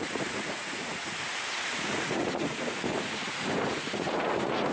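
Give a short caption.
Outdoor ambience.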